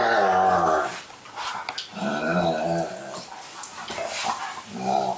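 Dogs growling while they wrestle in play, in three rumbling bouts, the first the loudest.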